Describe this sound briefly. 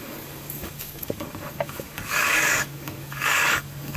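Wire pet brush stroked repeatedly through long-pile faux fur, brushing out the matted fibres.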